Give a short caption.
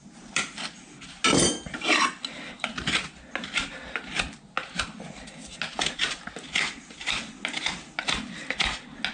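Hoof nippers cutting through a horse's hoof wall: an irregular series of sharp snaps and clicks.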